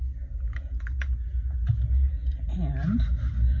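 A few light clicks and taps from handling a spiral-bound art journal and pen on a work table, then a brief murmur of voice about three seconds in, over a steady low hum.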